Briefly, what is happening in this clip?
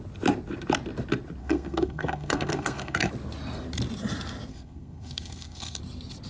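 Handling noise from small die-cast toy trucks.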